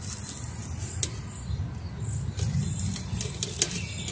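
Two faint sharp clicks, about a second in and near the end, as the metal hub and motor bracket of a box fan are worked loose, over a low steady rumble.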